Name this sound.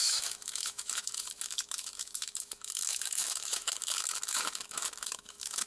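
foil wrapper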